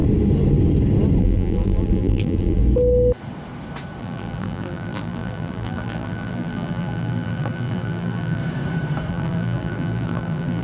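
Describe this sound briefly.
Boeing 737-800 taxiing, heard inside the cabin near the wing: a loud, low, rattling rumble.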